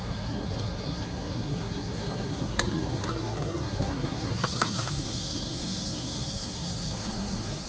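Espresso poured from a small glass over ice cubes in a drinking glass, with a few sharp clinks and crackles from the ice. A steady low outdoor noise runs underneath, and a higher steady hiss sets in about halfway through.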